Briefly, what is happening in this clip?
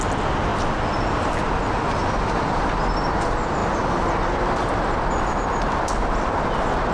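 A steady rushing noise, with small birds chirping and twittering briefly here and there over it, and a few faint clicks.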